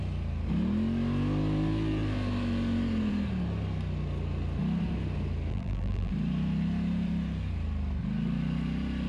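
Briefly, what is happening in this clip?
Polaris Scrambler 1000 ATV's twin-cylinder engine running along a trail, its pitch rising and falling again and again as the throttle is opened and eased off.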